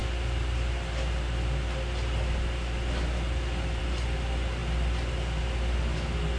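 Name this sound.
hum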